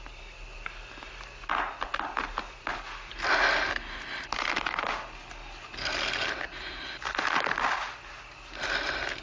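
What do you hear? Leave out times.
Fingernails scratching at stone.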